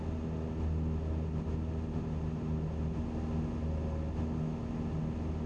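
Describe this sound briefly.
Single-engine piston airplane's engine and propeller droning steadily in cruise, heard inside the cockpit.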